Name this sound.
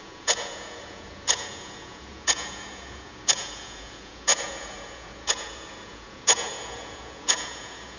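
clock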